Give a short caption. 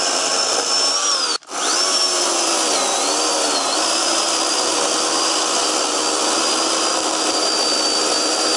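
Oregon 40V cordless electric chainsaw running as it cuts into logs: a steady high-pitched electric motor whine whose pitch dips slightly at times.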